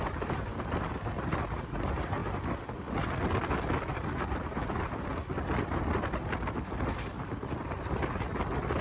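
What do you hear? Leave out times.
Steady wind buffeting the microphone held out of a moving passenger train's window, over the running rumble of the coach on the rails.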